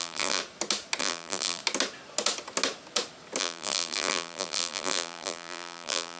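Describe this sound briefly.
Short hiss of an aerosol cleaner spray.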